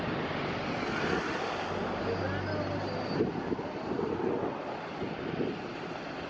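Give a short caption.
Outdoor street ambience: passing traffic and distant voices.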